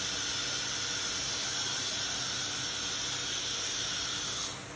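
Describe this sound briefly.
CNC router spindle cutting wood.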